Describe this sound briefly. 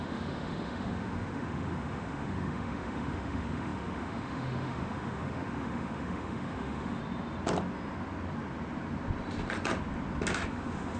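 Toy animal figures being handled in a cardboard box.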